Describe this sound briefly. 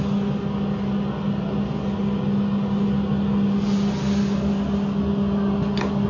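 KONE passenger elevator travelling, a steady electric hum from the drive.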